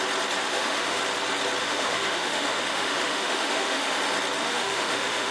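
SIP Hydroptic 8 jig borer running steadily as its boring bar cuts a cylinder of a cast-iron AMC/Jeep 258 six-cylinder block oversize: a steady whine of several tones over a hiss. It cuts off suddenly near the end.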